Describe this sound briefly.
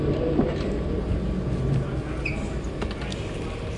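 Steady low rumble and hum of a large indoor go-kart hall, with scattered knocks and clicks and background voices.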